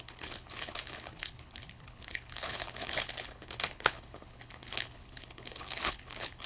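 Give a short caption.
Thin clear plastic bag crinkling and crackling in irregular bursts as fingers pick at its top, trying to get it open.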